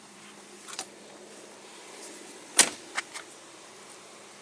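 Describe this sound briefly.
A car's controls being worked: a series of sharp clicks and knocks.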